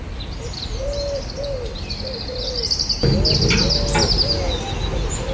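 A dove cooing in a steady run of soft, arched notes, about two a second, with small birds twittering higher up, busiest between two and four seconds in. A low background rumble comes up about three seconds in.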